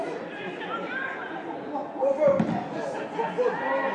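Indistinct voices of spectators and players talking and calling out across a football ground, with a single loud thud about two and a half seconds in.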